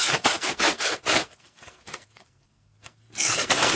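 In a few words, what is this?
orbital sander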